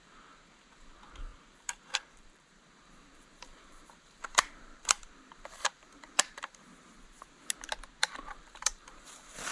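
Footsteps on a dry forest floor, with dry twigs and branches snapping in sharp, irregular cracks from about one and a half seconds in, and a brushing rustle of branches near the end.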